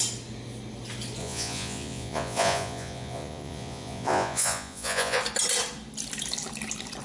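Canned cherries and their juice pouring from a tin can into a plastic mixing bowl, with a few sharp clinks and taps of the metal can and its cut lid against the bowl, most of them bunched together a little past halfway.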